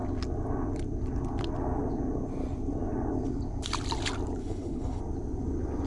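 Wet sloshing and squishing of water, with a few short sharp clicks early on and a brief cluster of splashy knocks about three and a half seconds in, over a steady low rumble.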